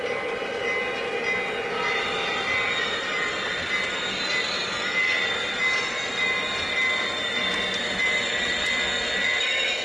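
Model SD80MAC diesel locomotive running along the layout track with a steady drone and wheel noise, and a few sharp clicks near the end.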